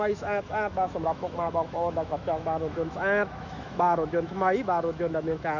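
A person talking continuously, with a steady low hum underneath.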